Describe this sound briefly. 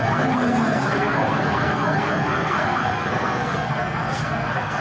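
Emergency vehicle siren in a fast yelp.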